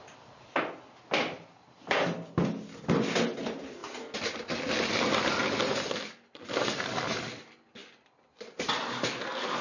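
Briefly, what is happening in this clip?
Metal clattering and scraping as a stepladder and galvanized steel trash cans are handled and moved on a concrete floor: a run of separate knocks and longer scrapes.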